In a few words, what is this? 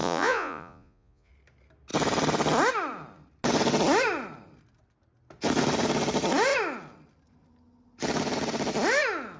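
impact wrench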